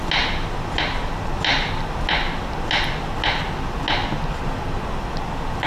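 Kitchen knife chopping through a block of tempeh and knocking on a bamboo cutting board: seven chops at a steady pace of a little under two a second, a pause, then one more near the end.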